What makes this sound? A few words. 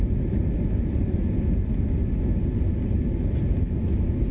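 jet engine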